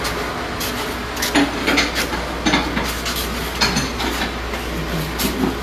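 Scattered light clicks and clinks from work in a car workshop, about one a second, over a steady low hum.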